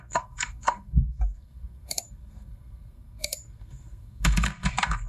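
Computer keyboard keys clicking as code is typed: a quick run of keystrokes in the first second, single keys struck around the middle, and a short flurry near the end.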